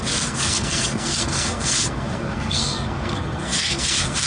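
Stiff-bristled scrub brush scrubbing back and forth over wet, weathered wooden fence boards, about three strokes a second. The strokes stop for about a second and a half midway, then start again.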